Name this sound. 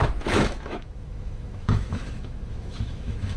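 plastic rustling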